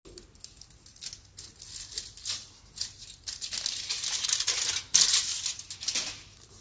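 Gift-wrapping paper rustling and being torn off a book in a string of rips that grow louder, the loudest coming between about three and a half and six seconds in.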